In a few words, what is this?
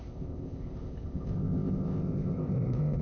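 bus engine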